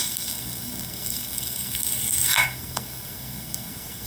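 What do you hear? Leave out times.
Hands demolding a cured silicone mould: irregular sharp clicks and taps as thin wooden box walls are pried off the blue silicone block, with a few longer tearing, peeling rasps as the rubbery silicone is pulled away.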